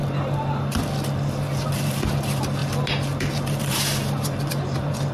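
Dough being folded and pressed down by hand on a plastic cutting board, giving five short knocks, the loudest about two seconds in, over a steady low hum. A brief plastic rustle comes near the middle.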